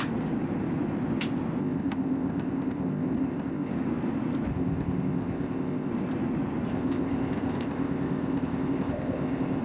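Steady cabin noise inside an Airbus A380 during its descent to land: an even roar of airflow and engines, heard at a window seat.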